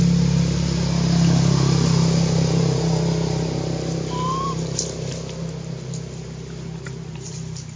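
Motor vehicle engine running with a steady low hum, loudest at first and fading away over the second half. A brief rising chirp sounds about four seconds in.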